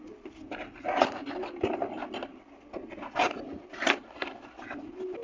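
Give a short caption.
Small cardboard packets of slate pencils being handled and shifted inside a cardboard carton: irregular light clicks and taps with cardboard scraping and rustling.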